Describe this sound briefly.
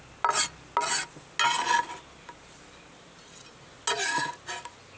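A kitchen knife chopping cucumber on a wooden cutting board, a few irregular knocks in quick clusters, and the blade scraping the pieces into a glass bowl.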